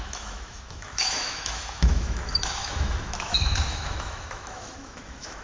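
Table tennis ball clicking sharply off bats and the table in a short exchange, several pings roughly half a second to a second apart. There is one heavy thud about one and a half seconds in.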